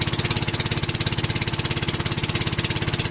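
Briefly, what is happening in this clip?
Small boat engine running steadily at speed, with a fast, even pulsing beat.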